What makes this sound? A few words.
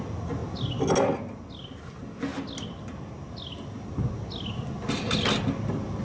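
metal hardware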